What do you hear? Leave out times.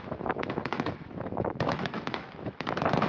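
Fireworks display.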